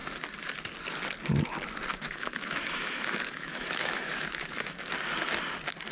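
Clear plastic Ziploc bag crinkling and rustling in the hands as cleaned grouse meat is packed into it, with one brief low sound about a second in.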